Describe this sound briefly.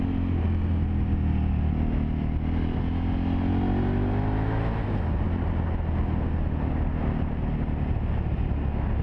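Motorcycle engine running under way, heard from on board over a steady rushing noise. Its pitch rises and falls as the throttle is opened and eased through the curves.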